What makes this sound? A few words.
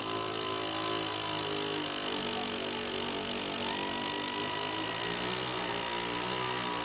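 scooter engine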